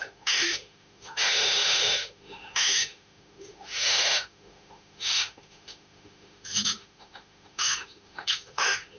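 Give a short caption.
Close-miked eating of chow mein noodles: wet chewing and slurping in many short, separate bursts.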